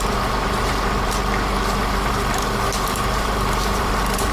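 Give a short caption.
16mm film projector running, a steady whirring clatter with a low hum.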